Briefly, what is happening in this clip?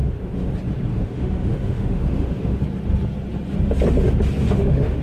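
Steady low rumble of a vehicle driving on a snowy road in strong wind, with wind buffeting the microphone.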